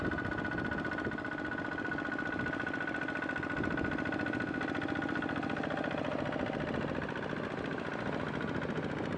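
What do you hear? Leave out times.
Two-wheel walking tractor's single-cylinder diesel engine running steadily under load as the cage wheels work through a flooded paddy.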